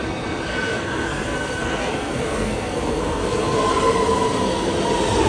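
Metro train running into an underground station, a steady rumble of wheels on rail growing gradually louder. A faint high whine slides slightly down in pitch near the end as it slows alongside the platform.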